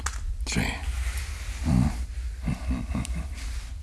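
A playing card flicked with a sharp click near the start, followed by a man's low nasal chuckles and hums, all over a steady low rumble.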